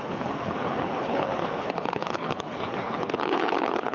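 Aerial fireworks display bursting: a rapid run of bangs and crackles, heaviest about two seconds in and again a little after three seconds, over a steady noisy background.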